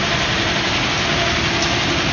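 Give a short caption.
Steady din of running woodworking press-line machinery.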